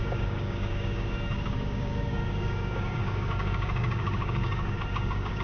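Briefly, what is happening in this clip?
Fendt Farmer 410 Vario tractor's four-cylinder diesel engine running steadily at constant speed. A few thin, higher whines come and go over the engine note.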